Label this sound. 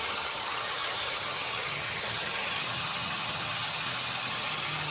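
power tool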